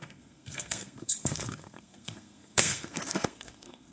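Handling noise close to the microphone: scattered rustles and soft knocks, the loudest about three-quarters of the way in.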